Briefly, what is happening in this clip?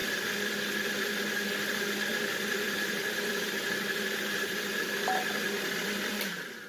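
Countertop blender running steadily with a constant pitch, puréeing boiled orange peel with olive oil.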